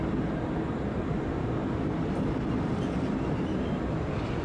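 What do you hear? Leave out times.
Train running alongside a station platform.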